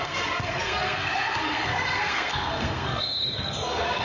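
Live sound of a basketball game in a large gym: a ball dribbled on the hardwood court and indistinct voices of players and onlookers echoing in the hall. A brief high whistle sounds near the end.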